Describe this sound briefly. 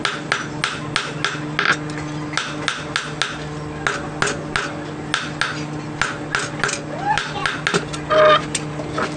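Hand hammer beating a steel knife blank on a steel-post anvil, drawing out and shaping the blade.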